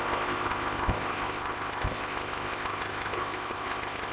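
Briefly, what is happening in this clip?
Tractor engine running steadily, with a fast, even low chugging.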